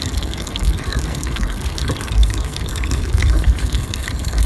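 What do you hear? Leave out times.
Water trickling and splashing as it spills from the outlet pipe of a wine-barrel pond into the pool below, with many small drips and splashes.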